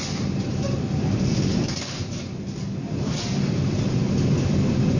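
R142 subway car running through the tunnel, heard from inside the car: a steady rumble of wheels on rail with hiss that swells and fades, easing briefly a little past two seconds in.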